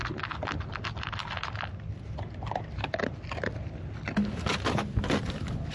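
A corgi crunching and chewing its food: a quick, irregular run of sharp crunches and clicks.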